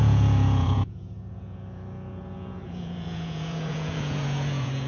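Triumph Daytona 675's inline three-cylinder engine running hard as the sportbike passes at speed, loud for about a second and then cut off abruptly. A quieter engine note follows, holding steady and building in level as the bike approaches again.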